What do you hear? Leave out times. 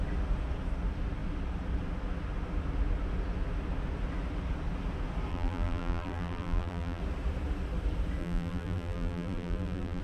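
Steady outdoor ambience: a low, even rumble of distant road traffic with a constant mechanical hum under it.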